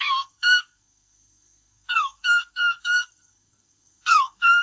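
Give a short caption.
A man's vocal imitation of the red-billed toucan's yelping call. Six groups of two to four loud, short yelps come in a row, each group opening with a note that slides downward.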